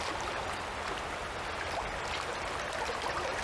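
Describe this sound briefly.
Low, steady rush of flowing stream water, with a few faint ticks scattered through it.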